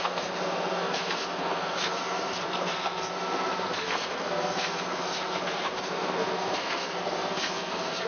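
Automatic suppository production line running: a steady low hum under a dense wash of mechanical noise, with frequent irregular clicks and knocks from the filling and sealing mechanism.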